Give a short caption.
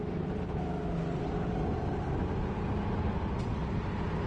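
Onboard sound of a rental kart's small engine running hard, its pitch rising and falling with the throttle through the corners.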